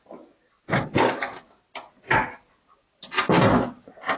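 Metal clicks and scraping as a thin metal strip is pressed and fitted by hand onto the sheet-metal frame of a room heater, over the terminal of a new heating rod: a few short sharp clicks, then a longer scrape about three and a half seconds in.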